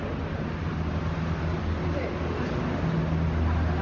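Steady low engine hum of road traffic, swelling briefly near the end.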